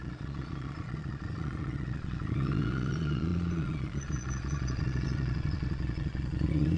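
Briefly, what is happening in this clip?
Motorcycle engine running as the bike rides around.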